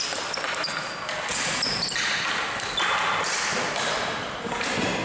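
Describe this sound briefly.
Ball hockey game play echoing in a large hall: sticks and ball knocking and scraping on the floor, with short high squeaks from players' shoes.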